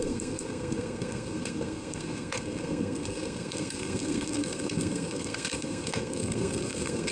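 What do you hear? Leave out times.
Charcoal smoker loaded with wood chips crackling, with sharp, irregular pops over a steady hiss.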